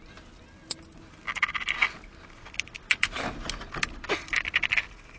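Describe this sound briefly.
Plants and plastic hydroponic-tower parts being handled and moved: irregular scraping, rustling and light clicks and knocks, coming in several short bursts.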